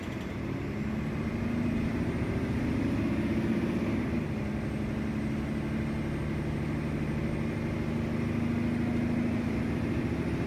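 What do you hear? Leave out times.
Mercedes-Benz Citaro O530 bus's OM 457 inline-six diesel under full-throttle kickdown, heard from inside the cabin.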